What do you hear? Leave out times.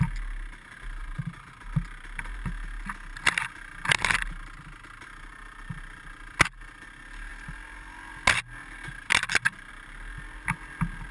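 Dirt bike engine being ridden hard, its revs rising and falling as the throttle is worked, with sharp knocks and clatters from the bike hitting bumps on rough ground.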